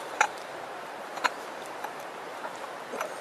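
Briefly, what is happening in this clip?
Wood campfire crackling: irregular sharp pops and snaps over a steady hiss.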